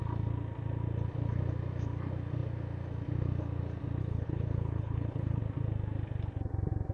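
Motorcycle engine running at low, steady revs as the bike rolls down a broken mountain road, with light rattles from the rough surface and road and wind noise.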